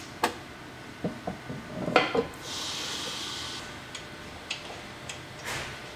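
Metal clinks and clicks of lug nuts being handled and spun by hand onto a car's wheel studs, densest about one and a half seconds in, followed by a brief rasp and a few lighter clicks.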